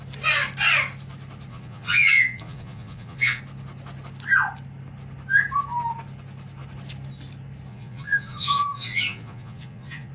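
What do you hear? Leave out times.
A pet bird calling in a series of short, shrill calls and whistles, several sliding down in pitch.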